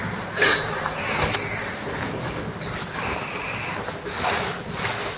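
Plastic long-body tap being screwed by hand onto a plastic wall nipple: soft rubbing and clicking of plastic on plastic, with a sharper knock about half a second in.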